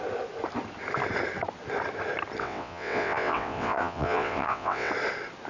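A person breathing hard while walking a forest trail, about one breath a second, with footsteps and scattered light clicks and knocks.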